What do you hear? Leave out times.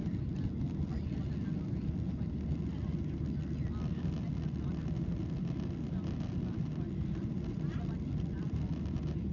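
Boeing 737's turbofan engines at takeoff thrust, heard from inside the cabin: a loud, steady, low roar through the takeoff roll, liftoff and climb-out.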